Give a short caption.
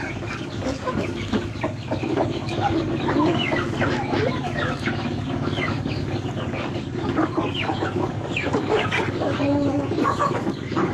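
Mixed flock of chickens and ducks feeding on scattered rice: hens clucking, with many quick taps and clicks of beaks pecking grain from the dirt throughout.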